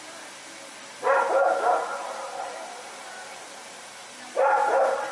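A dog barking in two short volleys of quick barks, one about a second in and another near the end.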